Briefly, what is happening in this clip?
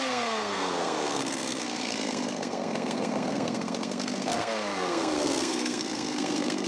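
Chainsaw engine revving up and down over and over.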